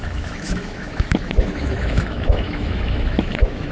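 Water pouring steadily from a pipe and splashing into a fish pond, with several sharp clicks and knocks over it.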